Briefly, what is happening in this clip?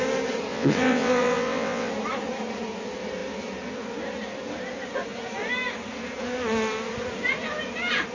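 A dense cluster of honeybees buzzing in a steady hum.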